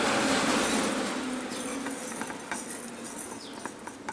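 Whole spices (mustard and cumin seeds with pieces of ginger) being tipped and pushed from a plate into a stainless-steel mixer-grinder jar: a rattling pour of small seeds against the metal for about two seconds, fading into scattered light clicks as the last seeds drop in.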